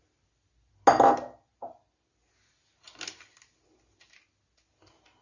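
Kitchenware being handled: a loud clatter about half a second in, a short tap just after, then a softer scraping sound around two and a half seconds in as cake batter is worked in a baking tray.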